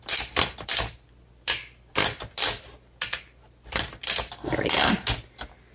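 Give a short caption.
1965 Olympia SM9 manual typewriter being adjusted by hand: scattered groups of sharp clicks and clacks from the platen knob and the carriage return lever.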